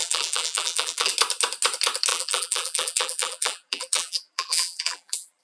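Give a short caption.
A small hammer tapping a pin punch to drive a steel hinge pin into a circular saw's base-plate bracket: a fast run of light metallic taps.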